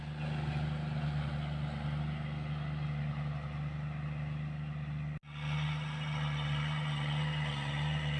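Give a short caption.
Kubota L4018 tractor's diesel engine running at a steady working speed while pulling a rear rotary tiller through soil and stubble.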